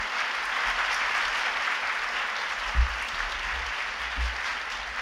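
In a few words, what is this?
applause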